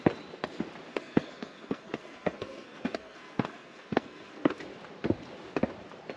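Footsteps climbing stone steps: sharp, irregular taps and scuffs of shoes on granite, about three a second.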